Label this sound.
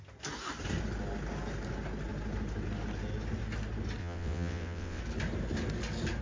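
engine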